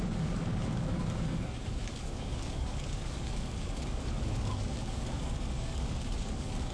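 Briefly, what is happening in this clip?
Road noise inside a moving car.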